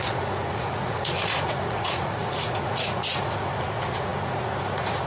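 Paper scraps rustling and crinkling as hands sort through them, in a handful of short crackles clustered between about a half and three and a half seconds in, over a steady low hum.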